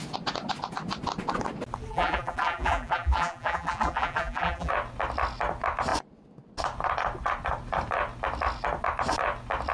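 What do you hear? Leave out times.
Bubbles of silicone pop-it fidget toys being pressed in by hand, one after another in quick succession: a fast stream of soft pops and clicks.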